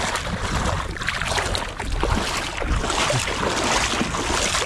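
Shallow sea water sloshing and splashing around the legs of someone wading, with wind buffeting the microphone.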